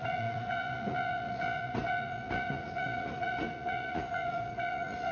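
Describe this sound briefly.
Japanese railroad crossing warning bell ringing steadily in a fast repeating pattern, while a Kintetsu Hinotori limited express train runs through the crossing with many sharp wheel clicks over the rail joints.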